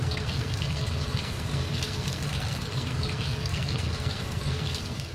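Vegetable oil heated to about 180 °C for deep-frying, sizzling and crackling in the frying pan, over a steady low hum; the sound dips slightly near the end.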